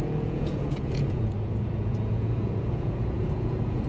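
Volkswagen Golf Mk V 2.0 TDI PD140 diesel engine pulling hard under acceleration up to motorway speed, heard from inside the cabin with steady road rumble. The engine note drops about a second in. The owner suspects the engine has been remapped.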